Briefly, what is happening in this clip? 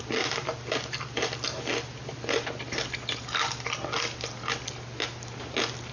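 Close-up mouth sounds of a person eating with her hands: chewing and crunching on fried sour fermented fish, with wet clicks and smacks coming in clusters, and a steady low hum underneath.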